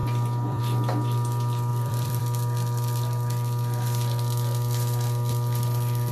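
Steady low electrical mains hum, with a faint even hiss above it.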